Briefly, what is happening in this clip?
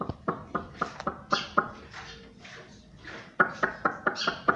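Indian ringneck parrot calling.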